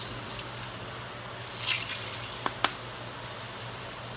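Sweat-soaked plastic wrap being squeezed and wrung out over a bathroom sink, with sweat dripping and splashing into the basin, a short rustling burst about two seconds in, then two sharp drips or taps. A steady low hum runs underneath.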